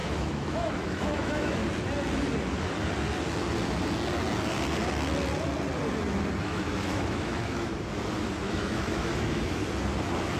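Several dirt bike engines racing around an indoor arenacross track, heard from the stands as a steady, echoing wash of engine noise with the pitch rising and falling as riders go on and off the throttle.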